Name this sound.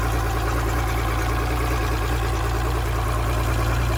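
outboard motor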